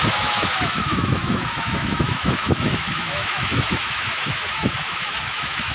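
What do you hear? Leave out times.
Car driving through floodwater on the road: a steady rush and hiss of water spraying and splashing around the car, with irregular low thumps.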